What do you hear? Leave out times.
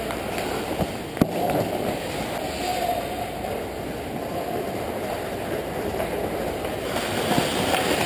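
Ice hockey play on the rink: skate blades scraping and carving on the ice, with a couple of sharp knocks of sticks and puck.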